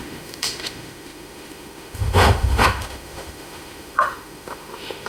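A plastic tumbler with a straw picked up from the table: a short scuffing rustle with a dull low thud about halfway through, then one sharp click a little later.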